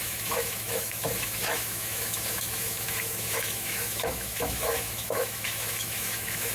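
Wooden spatula stirring and scraping grated coconut, onion and carrot around a nonstick pan while they sauté, in irregular scrapes and light taps over a low steady hum. The sharpest knocks come a little past three and a half and four and a half seconds in.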